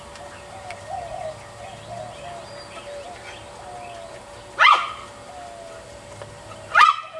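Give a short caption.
A dog barking.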